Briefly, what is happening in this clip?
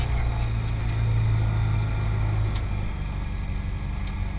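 Piston engine of a single-engine propeller aircraft running at low power, heard from inside the cockpit as a steady low drone.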